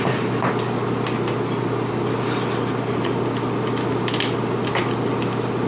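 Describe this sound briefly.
Scattered light metallic clicks and clinks as a toothed saw blade is turned by hand on an angle grinder and the grinder's pin spanner is fitted to tighten the blade nut.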